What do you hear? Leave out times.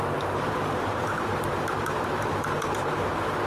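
Small plastic toy cooking pot and lid being handled: scattered light plastic clicks and taps, a few in quick pairs, over a steady low background hum.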